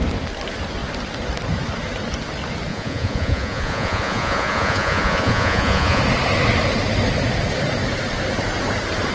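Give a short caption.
Wind buffeting the microphone over steady rain.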